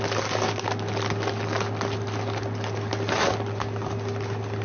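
Brown kraft-paper Amazon mailer being pulled open and handled: paper crinkling and rustling, louder about three and a half seconds in, over a steady low hum.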